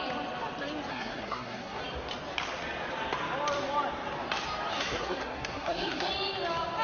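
Voices and chatter of players and spectators in a sports hall, with short sharp racket strikes on a badminton shuttlecock scattered through a doubles rally.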